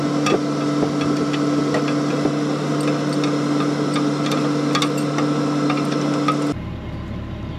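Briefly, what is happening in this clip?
Caterpillar 305E2 CR mini excavator's diesel engine running steadily while it lifts and sets large concrete retaining-wall blocks on a chain and hook, with scattered metal clanks and knocks.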